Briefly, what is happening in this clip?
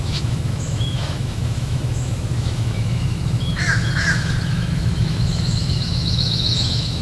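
Crows cawing in several separate bursts, with small birds chirping in between, over a steady low rumble.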